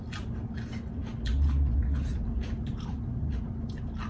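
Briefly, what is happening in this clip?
Close mouth sounds of crunchy chewing and biting on raw vegetables and pounded green-apple salad: a string of sharp crunches.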